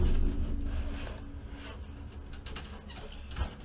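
Cardboard shipping case being handled: a loud thump and scrape of cardboard at the start, then quieter rubbing of cardboard, and a soft knock near the end.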